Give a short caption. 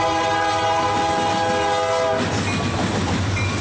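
A diesel freight locomotive's air horn, on a Union Pacific SD70M leading the train, blowing for the grade crossing.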